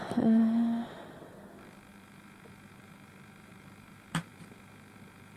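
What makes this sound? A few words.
craft awl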